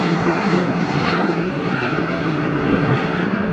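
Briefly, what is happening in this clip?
Boeing 757-300 airliner's twin jet engines at takeoff thrust as it climbs out: a loud, steady, rough jet noise.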